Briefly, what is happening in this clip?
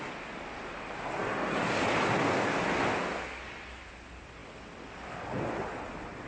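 Sea waves breaking and washing on a beach.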